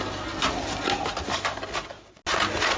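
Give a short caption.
Hands tucking and pressing thin warqa pastry sheets around the edge of a bastilla in a metal baking pan: faint rustling and light scattered taps.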